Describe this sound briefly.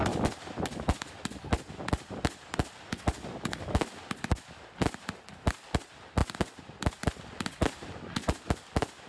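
Fireworks display.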